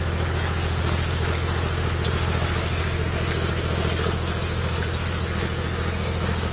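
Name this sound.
boat engine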